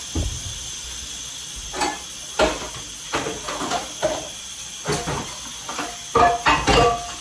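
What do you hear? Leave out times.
Kitchen cleaning.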